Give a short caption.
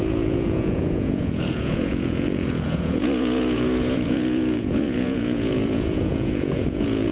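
Dirt bike engine revving under a rider, its pitch climbing and dropping again and again as the throttle is worked, heard close up from a helmet-mounted camera.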